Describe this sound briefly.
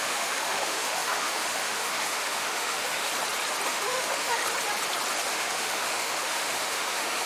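Shallow river water flowing fast over a flat rock shelf.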